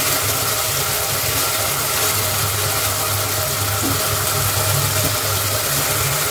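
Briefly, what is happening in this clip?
Chopped onion sizzling steadily in hot oil in an aluminium kadai as it is stirred with a wooden spatula.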